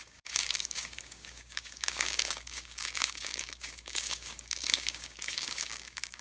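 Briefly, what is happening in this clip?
Clear slime squeezed, folded and stretched between the fingers, giving a dense run of fast crackles and pops that swell and ease with each squeeze.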